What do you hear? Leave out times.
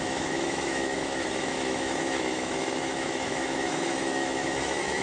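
Small petrol bike engine running loud and steady at high revs on test.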